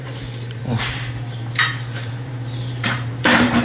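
Cutlery clinking against plates and dishes at a meal table: a few separate clinks, then a louder clatter near the end, over a steady low hum.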